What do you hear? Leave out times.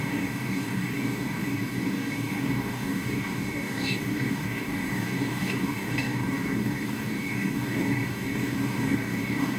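Steel clinking and ringing as a forged hammer head and drift are handled.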